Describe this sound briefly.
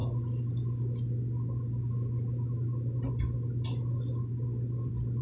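Kitten moving and scratching in a litter box of pellet litter: scattered light clicks and rustles of the pellets over a steady low hum.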